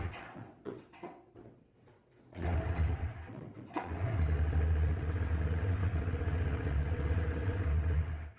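1993 Polaris Indy XLT's three-cylinder two-stroke snowmobile engine being pull-started on choke: a brief sputter, then it catches about two and a half seconds in and runs steadily. It dies near the end when the choke is switched off, so it will only run with the choke on.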